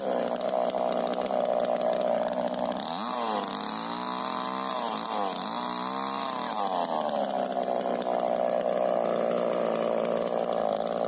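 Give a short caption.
Stihl two-stroke chainsaw running.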